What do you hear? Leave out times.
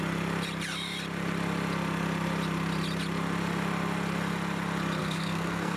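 Powermate walk-behind garden tiller's small gasoline engine running steadily under load as its tines churn through thick, root-bound sod.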